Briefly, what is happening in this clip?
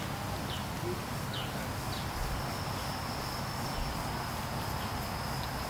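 Insects singing in a steady, high, even drone.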